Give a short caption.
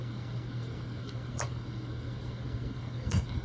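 Scattered faint computer mouse clicks over a steady low hum.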